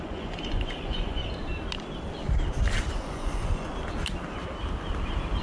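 Two sharp clicks from a baitcasting reel being handled, the second about two and a half seconds after the first, with a brief rustle between them and faint bird chirps.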